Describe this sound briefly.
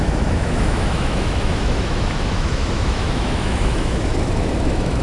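Steady rushing of water pouring over a spillway, a loud continuous wash of noise. A few short clicks sound over it.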